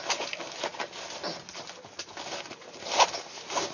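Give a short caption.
Black nylon kit bag and its packed cases being handled and stuffed.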